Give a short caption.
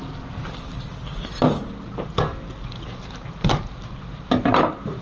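Knife chopping a raw rabbit carcass into pieces.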